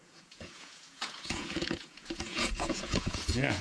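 Handheld camera being turned around: rubbing and rustling handling noise with a few clicks and one sharp knock about three seconds in. A short spoken "yeah" follows near the end.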